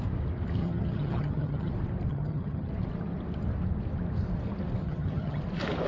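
A stringer of trout thrown back into shallow lake water, landing with a splash near the end, over a steady low background rumble.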